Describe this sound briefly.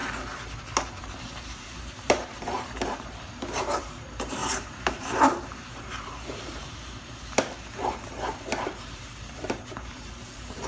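A spatula stirring thick rava kichadi (semolina with vegetables) in a pan, with frequent sharp scrapes and knocks against the pan over a sizzle from the cooking mixture.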